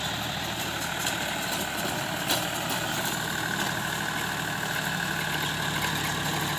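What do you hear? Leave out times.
John Deere 5103's three-cylinder diesel engine running steadily under load as it pulls and drives a round baler through loose straw, with the baler's machinery running alongside.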